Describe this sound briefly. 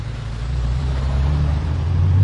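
Audi performance car's exhaust.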